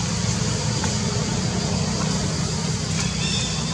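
Steady low outdoor background rumble with a faint hiss above it, and a faint short chirp about three seconds in.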